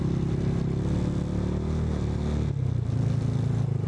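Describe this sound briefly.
Side-by-side UTV engine running under way, with a rushing noise over it.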